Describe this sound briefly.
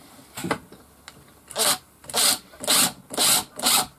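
Wooden boards and a metal corner clamp being handled and fitted at a box corner.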